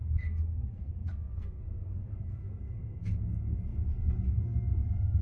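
Low rumble inside the cabin of a Sapsan high-speed train as it pulls out of the station, growing a little louder about halfway through, with a few faint clicks and a faint steady high tone over it.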